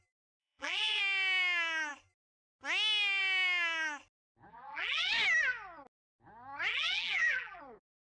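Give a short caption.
Recorded angry domestic cat calls played back one after another.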